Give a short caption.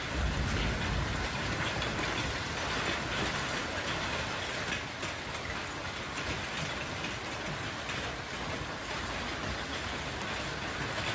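Hail and rain falling steadily, a dense patter of countless small impacts.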